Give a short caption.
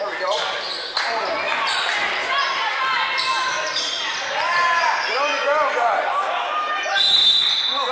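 Basketball game sounds in a large gym: a ball dribbled on the hardwood, with players and spectators calling out.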